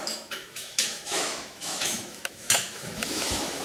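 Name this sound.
tile work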